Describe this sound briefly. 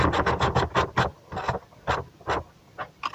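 Ratchet wrench clicking in quick runs as bolts on a car's rear engine mount are turned.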